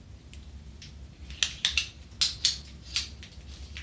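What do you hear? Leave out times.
Chewing and crunching close to the microphone: many sharp, irregular crunches in uneven clusters, over a faint steady low hum.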